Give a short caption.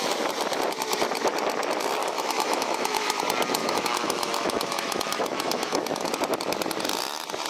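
Engines of giant-scale radio-controlled warbird model planes running in flight, the note rising and falling in pitch as the planes pass and turn through their manoeuvres.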